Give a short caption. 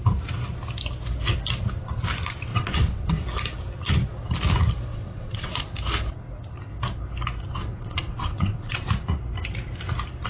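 Clear slime being mixed and worked, giving off a steady run of irregular sticky clicks and crackles.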